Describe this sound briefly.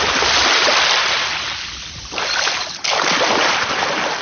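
Sea water splashing and sloshing in calm shallows, with small waves lapping.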